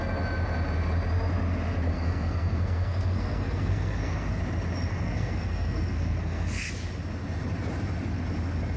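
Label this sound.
freight train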